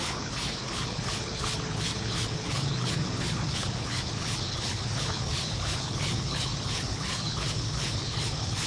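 Steady low hum with a fast, even high-pitched ticking, about three ticks a second, under faint handling sounds.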